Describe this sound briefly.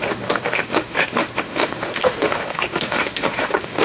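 Close-miked eating: wet chewing and many small mouth clicks of a person eating curry and rice, with a wooden spoon scooping against the ceramic bowl.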